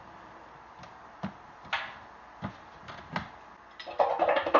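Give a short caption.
Soft knocks and clicks from hands working on a parked motorbike, a few separate ones.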